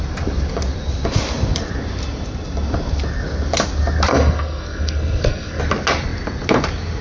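Cable bicycle lock being handled and fastened: irregular clicks and knocks from the lock's metal clasp and cable, the loudest about halfway through.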